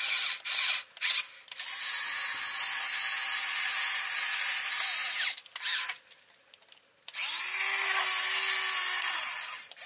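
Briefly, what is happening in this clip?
Huina 1550 RC excavator's electric arm motors and gearing whirring as the boom and bucket arm move. It runs in several stretches, stopping briefly a few times.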